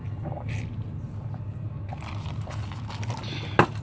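A person drinking from a paper cup: soft sips and swallows, then a single sharp click near the end.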